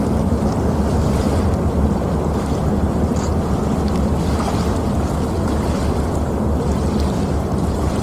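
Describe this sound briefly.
Steady low rumble of wind buffeting the microphone over waterside ambience, with no distinct events.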